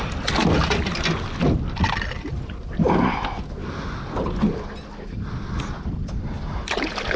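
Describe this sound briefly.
Water sloshing and slapping around the hull of a small boat, with wind rumble on the microphone.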